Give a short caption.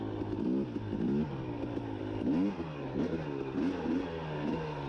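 Dirt bike engine revving up and down without a break.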